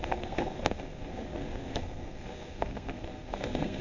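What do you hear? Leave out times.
Hands rummaging in the pocket of a canvas shoulder bag: faint rustling with scattered light clicks of small items being handled.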